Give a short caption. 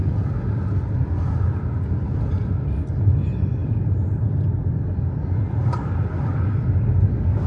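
Steady low rumble of road and engine noise heard from inside a moving car's cabin.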